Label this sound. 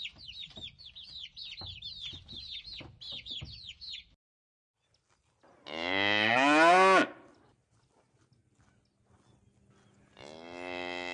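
chicks, cow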